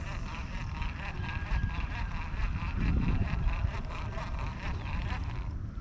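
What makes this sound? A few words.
birds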